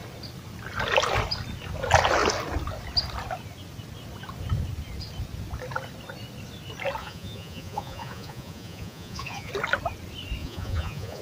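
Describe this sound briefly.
Shallow water sloshing and splashing around a person's legs as he wades and reaches into the water to handle a gill net.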